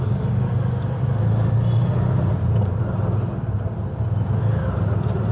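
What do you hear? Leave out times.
Auto-rickshaw's gas-fuelled engine running steadily in slow, stop-and-go traffic.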